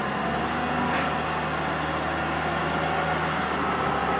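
Volvo wheel loader's diesel engine running steadily as the machine drives with a grapple full of logs, a constant low engine hum.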